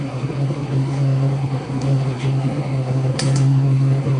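A steady low machine hum, like a motor or fan, under a few light clinks and scrapes of a steel ladle against a steel kadai and small steel bowl as a sweet is scooped out, between about one and a half and three and a half seconds in.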